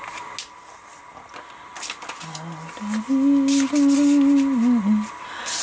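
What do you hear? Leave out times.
A woman humming a few held notes to herself.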